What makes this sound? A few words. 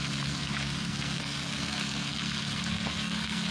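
frying fish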